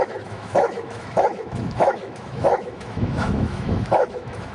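Giant Schnauzer barking repeatedly at a steady pace, about seven barks with a short pause a little past halfway.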